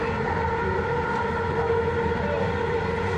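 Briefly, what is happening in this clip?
Vancouver SkyTrain car running along its elevated guideway, heard from inside. It makes a steady rumble with a whine of several tones from its linear induction motors. The tones drift slowly in pitch.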